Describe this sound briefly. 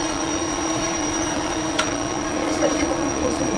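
Steady electric hum of a small motor or appliance.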